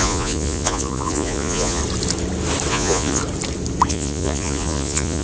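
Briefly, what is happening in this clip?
Kayak paddling: paddle strokes swishing and dripping in the water.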